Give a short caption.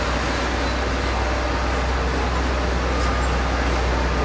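Small crawler bulldozer's diesel engine running steadily as it pushes dirt fill, its note shifting a few times under the changing load.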